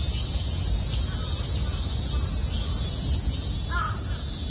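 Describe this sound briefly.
Summer cicada chorus: a steady, high-pitched shrilling drone.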